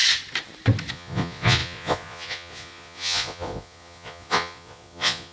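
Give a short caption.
Footsteps on wooden floorboards and rustling from handheld movement through a house.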